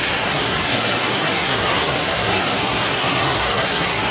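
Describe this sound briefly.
Waterfall of Piney Creek Falls: a steady, loud rush of falling water. Its level and tone change abruptly a few times.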